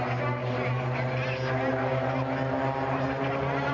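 Piston engines of a formation of propeller-driven aerobatic aircraft droning overhead. The tone is steady and its pitch drifts slowly as the planes manoeuvre.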